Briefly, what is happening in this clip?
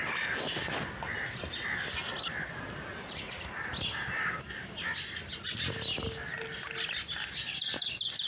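Budgerigars chirping and warbling in short, frequent calls.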